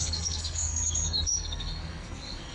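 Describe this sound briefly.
Several small birds chirping and calling in the trees.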